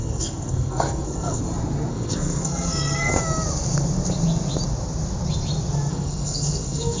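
Small ginger kitten meowing twice. The first meow, right at the start, is short and loud and drops in pitch at its end; the second, a few seconds later, is longer and steadier.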